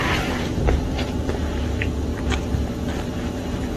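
A cat scuffling with a hand on a leather chair seat: soft rustling of fur and leather with a few small sharp clicks, the loudest about a second in.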